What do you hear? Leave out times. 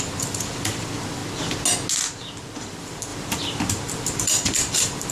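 Irregular small metallic clicks and taps from hands working on a Kodak Retina IIIS camera, refitting its film advance lever, over a faint steady hum.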